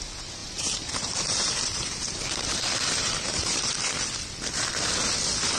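Dry fallen leaves crackling and rustling in irregular bursts as a hand brushes through the leaf litter on the forest floor.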